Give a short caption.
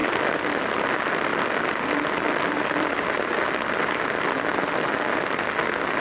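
Heavy rain falling steadily on wet pavement and puddles, a constant hiss of drops.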